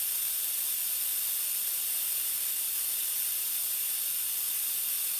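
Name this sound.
air compressor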